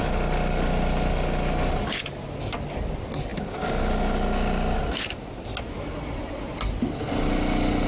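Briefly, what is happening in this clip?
Programmable pattern sewing machine stitching through leather: several runs of steady machine running broken by short pauses, with sharp clicks at the stops.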